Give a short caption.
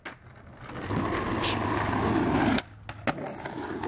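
Skateboard on pavement.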